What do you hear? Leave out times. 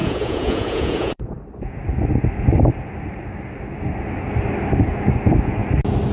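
Wind buffeting the microphone over the noise of fast-flowing floodwater.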